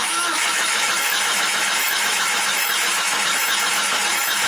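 Jeep TJ's 4.0 inline-six being turned over with the valve cover off, a loud steady cranking noise that starts abruptly. It is being cranked to watch a rocker on a cylinder whose intake valve is not opening, which the mechanic puts down to a wiped cam lobe and lifter.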